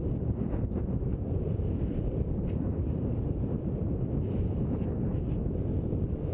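Strong wind buffeting the camera's microphone: a loud, steady low rumble.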